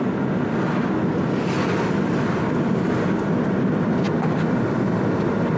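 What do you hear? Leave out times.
Road noise heard from inside a moving car: a steady tyre-and-engine hum, swelling into whooshes as oncoming vehicles pass.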